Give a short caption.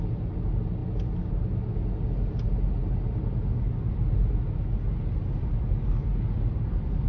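Car driving, heard from inside the cabin: a steady low rumble of road and engine noise.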